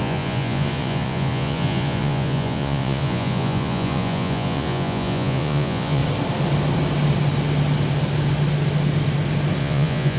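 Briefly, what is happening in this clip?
Steady jet-engine noise from airliners taxiing and holding on the runway, heard through the terminal's window glass.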